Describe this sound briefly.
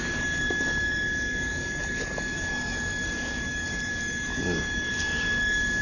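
A steady high-pitched hum over a low background rumble, with a couple of footsteps on dry dirt in the first moments.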